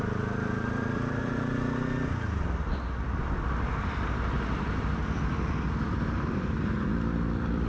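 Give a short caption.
Sport motorcycle engine accelerating through the gears. The pitch rises and falls back at each upshift, several times over.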